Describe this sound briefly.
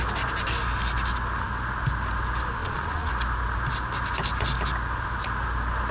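Ink blending tool's pad rubbed over the edges of old book page pieces in repeated short, scratchy strokes, distressing the paper, over a steady background hum.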